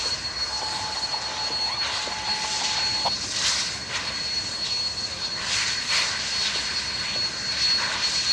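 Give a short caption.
Steady, loud running noise of idling locomotives, with a thin high whine held throughout.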